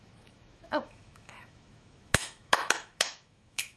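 Fingers snapping: five sharp snaps starting about halfway in, unevenly spaced.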